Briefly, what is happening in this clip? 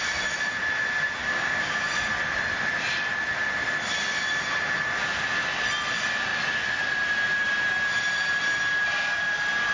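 Steam-powered sawmill machinery running.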